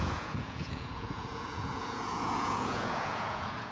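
Road traffic passing: the tyre and engine noise of a car on the road swells to a peak about two-thirds of the way through, then fades.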